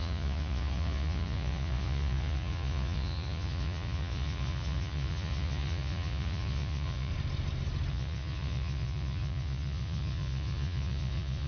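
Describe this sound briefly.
Ferrari Dino 246 GT's V6 engine idling steadily.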